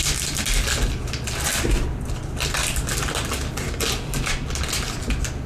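Trading cards and their foil pack wrapper rustling and crinkling as hands pull the cards out and slide through them. It comes as a quick, irregular string of short scrapes and crackles.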